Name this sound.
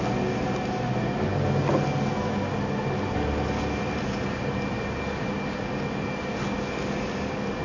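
machine hum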